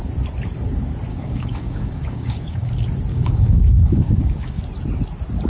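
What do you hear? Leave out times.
A steady, high-pitched chorus of insects buzzing in the marsh, with a fine rapid pulse, over a few louder low rumbles that swell and fade.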